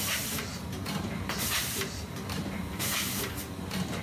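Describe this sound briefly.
Vertical form-fill-seal packing machine running in its cycle.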